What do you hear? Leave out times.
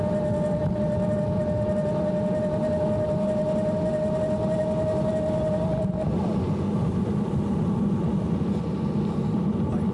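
CYC Photon mid-drive e-bike motor whining under power.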